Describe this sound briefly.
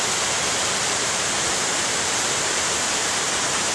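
Waterfall: a loud, steady rush of falling water, even and hissy with no breaks.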